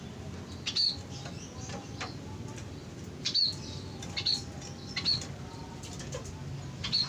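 Caged munia (emprit) giving short, high single chirps, five of them spaced irregularly about a second apart.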